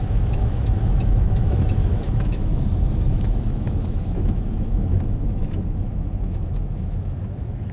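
Road noise inside a moving vehicle on a rain-wet road: a steady low rumble with tyre hiss and a few faint clicks, easing slightly near the end.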